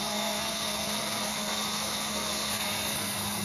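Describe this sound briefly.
Sawmill band saw running steadily as it rips a long teak log lengthwise.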